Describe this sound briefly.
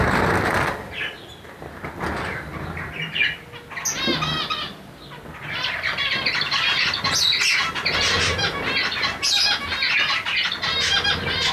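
Many caged finches, zebra finches among them, chattering with dense overlapping short calls, with wings fluttering.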